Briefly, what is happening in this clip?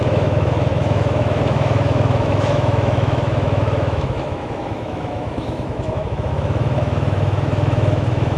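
Small motorcycle engine running steadily while riding, with a fine even pulse to its hum.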